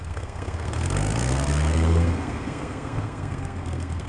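Dodge Viper's V10 engine running at a standstill, revved once: the pitch climbs from about a second in, is loudest just past two seconds, then drops back to a steady idle rumble.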